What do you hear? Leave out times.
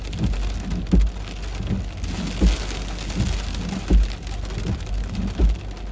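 Heavy rain falling steadily.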